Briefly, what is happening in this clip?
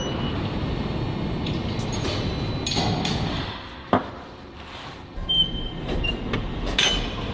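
Steady factory background noise.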